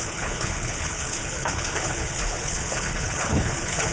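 Rain and hail falling steadily on grass and paving, with a few sharper hits standing out from the steady patter.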